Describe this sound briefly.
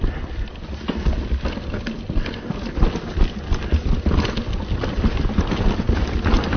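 Mongoose Ledge X1 full-suspension mountain bike ridden along a dirt trail: tyres rolling over dirt, leaves and roots under a low rumble, with many irregular clicks and knocks as the bike rattles over bumps.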